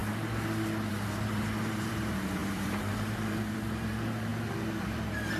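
Large diesel engine of a Caterpillar 385C hydraulic excavator running steadily under load as it digs and lifts a bucket of dirt: a steady low engine note over a wide rushing noise.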